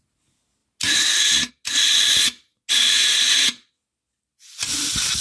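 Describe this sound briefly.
Hand ratchet wrench ratcheting while bolts on a Chrysler A-904 TorqueFlite transmission case are driven.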